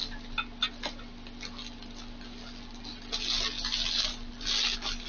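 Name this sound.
bubble wrap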